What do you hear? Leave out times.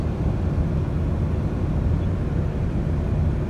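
Steady low rumble inside a coach bus cruising at motorway speed: engine and tyre noise heard through the cabin.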